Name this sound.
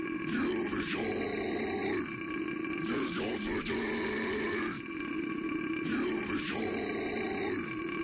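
voice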